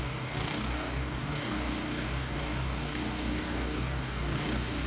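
Mini excavators' small engines running steadily while they dig in brick rubble, with one sharp knock right at the start.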